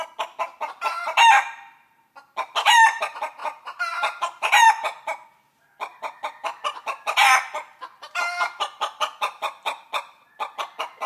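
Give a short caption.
Chickens clucking in quick runs of short notes, each run ending in a louder call, bout after bout.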